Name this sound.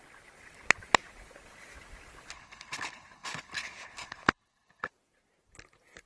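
footsteps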